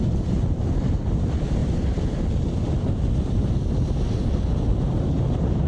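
Wind buffeting the camera microphone as the camera moves downhill on the slopes, a loud, steady low rumble.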